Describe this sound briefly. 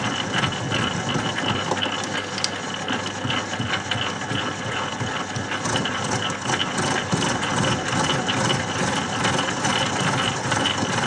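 Milling machine running at a slow spindle speed of about 150 rpm, its motor and spindle drive going steadily as the cutter takes a cut in a steel workpiece.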